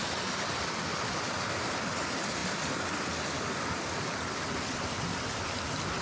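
Steady rushing noise of sea surf washing against the shore, with wind on the microphone.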